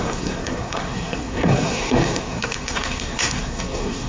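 Metal spoon scooping and spreading wet, flourless zucchini dough from a plastic bowl onto parchment paper: soft scraping with a few light clicks and knocks of the spoon, the clearest about one and a half, two and three and a half seconds in.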